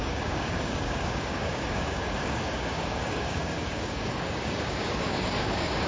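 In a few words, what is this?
waterfall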